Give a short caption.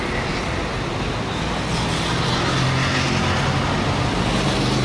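Street traffic with a car engine running close by.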